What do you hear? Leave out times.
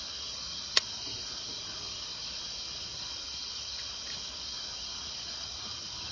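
Steady, high-pitched chorus of insects.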